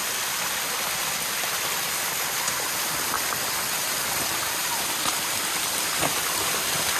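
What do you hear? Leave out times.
Running water of a stream: a steady rushing hiss that grows slowly louder.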